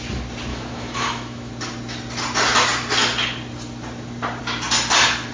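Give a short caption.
Off-camera clatter of dishes being fetched: scattered knocks, clicks and short scrapes.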